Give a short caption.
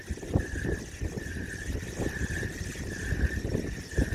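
Spinning reel being cranked to bring in a small hooked fish.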